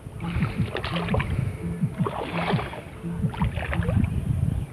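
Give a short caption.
Shallow water splashing and sloshing in several short bouts as hands work a fish free of a gill net, over a low rumble.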